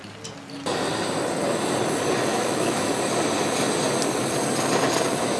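Food sizzling in a scallop shell on a wire grill over a hot brazier, a dense crackling hiss that starts abruptly about half a second in and holds steady.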